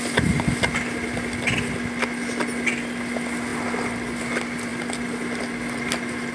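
Soft, scattered wet clicks and smacks from the mother dog and her newborn puppies' mouths as they suckle and eat, over a faint steady hum.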